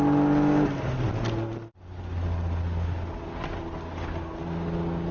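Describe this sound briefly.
Vauxhall Cavalier GSi 4x4's 3.0 V6 engine, fitted with tubular manifolds and a 2.5-inch exhaust, pulling hard under acceleration, its note rising steadily in pitch.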